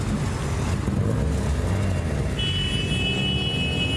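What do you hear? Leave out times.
Cars accelerating away one after another, engines revving up and falling back as each pulls off and passes, a Mitsubishi Lancer Evolution X among the first.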